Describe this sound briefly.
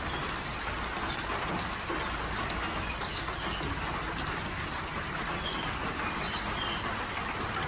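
Steady rain falling on forest foliage, with scattered louder drips.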